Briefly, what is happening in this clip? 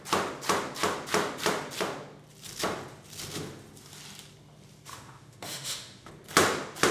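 Chef's knife chopping romaine lettuce on a plastic cutting board.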